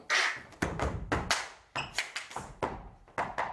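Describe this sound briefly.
An irregular run of thumps, knocks and taps, with short breathy, voice-like noises between them, as performers move and stamp about a stage.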